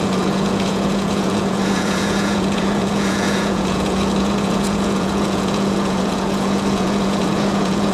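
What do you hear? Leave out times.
A steady low machine hum with a single strong tone and fainter overtones, unchanging in level.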